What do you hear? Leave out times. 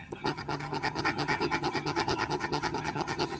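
A coin scratching the coating off a lottery scratch-off ticket.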